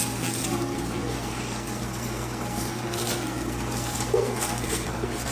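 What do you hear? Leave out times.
Thin plastic film crinkling and rustling as it is pulled and stretched over the tops of plastic cups, over a steady low hum.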